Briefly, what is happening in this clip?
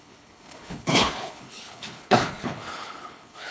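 Burpees on a wooden floor.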